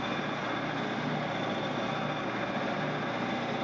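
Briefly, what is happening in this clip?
Shopsmith's motor and drive running steadily, spinning a stainless steel rod being polished with a cloth: a continuous hum with a steady high whine over it.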